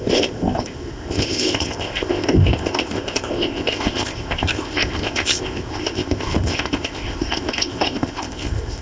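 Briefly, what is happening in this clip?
Close-miked chewing and crunching of crispy fried chicken pieces topped with cheese sauce, with irregular crunches throughout.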